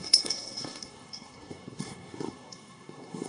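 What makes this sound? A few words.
cat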